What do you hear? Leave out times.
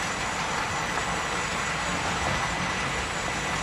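Model Class 56 diesel locomotive and its wagons running on model railway track.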